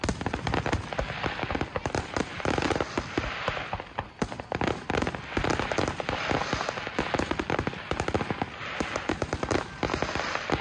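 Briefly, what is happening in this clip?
Fireworks finale barrage.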